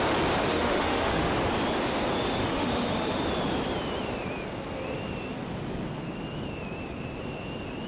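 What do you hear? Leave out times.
Onboard sound of a Multiplex Cularis electric model glider in flight.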